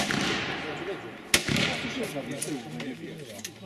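Two shots from a black-powder revolver, about a second and a half apart, each followed by a short echoing decay.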